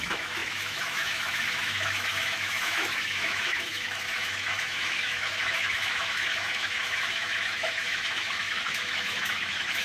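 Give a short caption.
Water running steadily.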